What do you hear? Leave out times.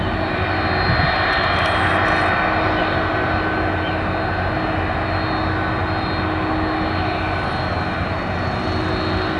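Airbus A300-600ST Beluga's two General Electric CF6 turbofan engines running at taxi power as the aircraft rolls slowly along the runway. It is a steady jet whine of several held tones over a low rumble.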